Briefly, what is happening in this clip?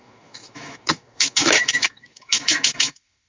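Kitchen utensils clattering.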